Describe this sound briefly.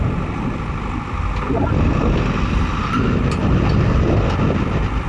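Case 580 Super M backhoe loader's diesel engine running while the backhoe boom and bucket are worked hydraulically.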